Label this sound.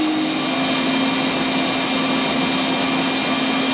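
vacuum cleaner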